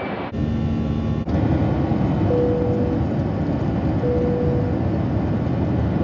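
Boeing 737-700 cabin noise in flight: the steady roar of its CFM56-7B engines and the airflow, in short clips cut together. Two brief steady tones sound in the middle, and the roar cuts off abruptly just before the end.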